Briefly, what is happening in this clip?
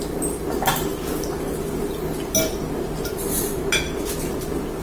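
Forks clinking and scraping against plates while people eat, a few sharp clicks spread over a steady low hum.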